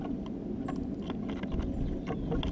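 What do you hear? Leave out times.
Birds at a window feeder: scattered small clicks and taps of beaks and feet on the seed and feeder, with a few faint high chirps, over a steady low hum.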